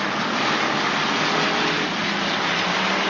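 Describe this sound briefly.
A field of dirt-track stock cars racing, their engines running together as one steady, dense drone.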